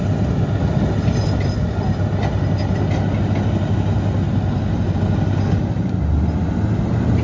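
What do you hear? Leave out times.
Komatsu D85EX crawler dozer's diesel engine running loud and steady under load, with its steel tracks clattering and squeaking as it pushes soil and rock.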